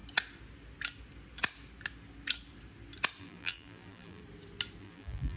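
Zippo lighter's hinged metal lid being flicked open and snapped shut, about eight sharp metallic clicks with a bright ring, spaced unevenly.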